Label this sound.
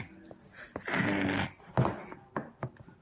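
baby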